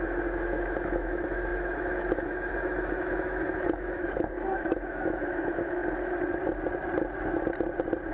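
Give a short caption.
Royal Enfield Interceptor 650's parallel-twin engine running at a steady cruise of about 3,000 rpm while the motorcycle is ridden, heard close to the bike.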